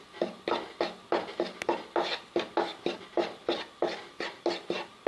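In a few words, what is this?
spatula stirring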